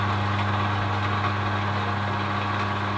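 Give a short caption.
Optimum Optiturn 3008G metal lathe running, its chuck spinning a brass rod, with a steady motor hum.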